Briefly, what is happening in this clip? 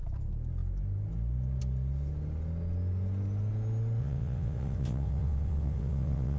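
Golf 3's 1.8T turbo four-cylinder accelerating, its note rising steadily.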